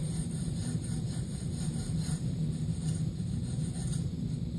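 Pencil scratching along the end of a wooden board as a gauge line is marked, in faint strokes over a steady low hum.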